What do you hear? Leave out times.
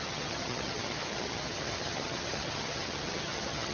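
Steady, loud hiss that stays unchanged throughout.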